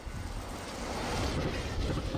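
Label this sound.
passing train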